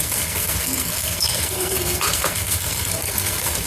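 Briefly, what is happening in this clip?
Shrimp sizzling in hot oil in a nonstick wok as they are stirred with a slotted spatula. A few sharp knocks of the spatula against the pan stand out above the steady sizzle.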